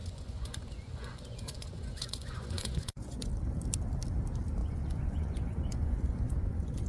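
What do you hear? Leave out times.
Wood campfire crackling, with many small sharp pops, over a low wind rumble on the microphone.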